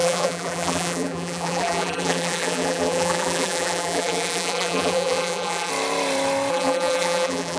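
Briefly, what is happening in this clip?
Demolition derby cars' V8 engines revving and running, their pitch rising and falling.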